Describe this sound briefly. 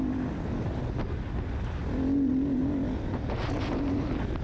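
Enduro dirt bike engine running under changing throttle, its note climbing and dropping back again and again, with wind buffeting the microphone.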